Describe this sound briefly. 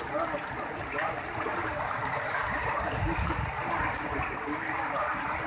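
Choppy sea water splashing and washing against a rock revetment, a steady rushing noise.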